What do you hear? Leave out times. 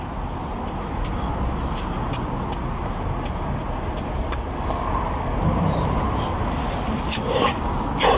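Heavy breathing and scuffing of hands and feet on grass from a man doing burpees with press-ups.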